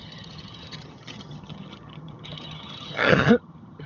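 A spinning reel being cranked, its gears whirring steadily as line is wound in with a fish hooked. There is a brief, louder sound about three seconds in.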